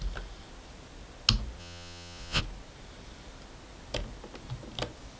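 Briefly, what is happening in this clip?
About six single clicks of a computer mouse and keyboard keys, spaced irregularly.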